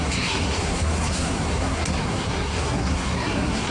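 Soft crumbling and rustling of Dynamic Lifter chicken-manure fertiliser pellets being crushed in gloved hands, with one sharp click about two seconds in.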